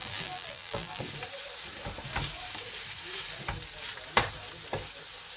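Noodles and vegetables sizzling in a hot frying pan as a wooden spatula stirs and tosses them, with a few sharp knocks of the spatula against the pan, the loudest a little after four seconds in.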